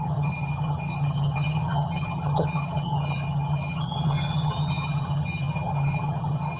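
Rapid high-pitched dinging repeating about two to three times a second, typical of a railroad grade-crossing warning bell, over a steady low rumble.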